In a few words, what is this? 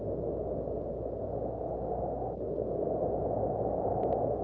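noise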